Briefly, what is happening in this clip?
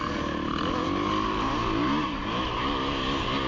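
Yamaha dirt bike engine running hard under race load.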